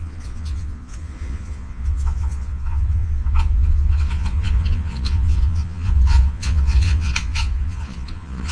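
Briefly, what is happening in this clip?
Small steel engine parts (a pin, a valve stem and its coil spring) clicking and scraping against each other and against the compressor's valve gear as they are fitted by hand. Irregular light clicks.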